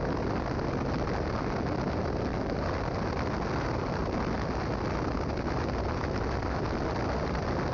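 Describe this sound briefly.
Steady wind rush and buffeting on the microphone of a motorcycle riding at road speed, with the bike's engine and tyre noise blended underneath.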